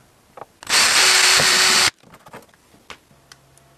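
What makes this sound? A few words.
power drill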